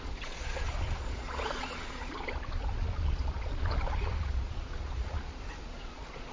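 Small river current flowing and lapping, with scattered faint ticks and a steady low rumble underneath.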